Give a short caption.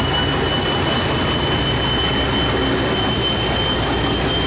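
English Electric-built NZR Di class diesel-electric locomotive running under its own power on a slow test run, with a steady engine drone and a thin high whine that rises slowly in pitch.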